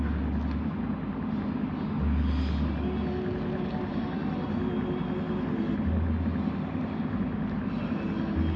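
Steady background noise with a low hum that comes and goes several times, each spell lasting about a second.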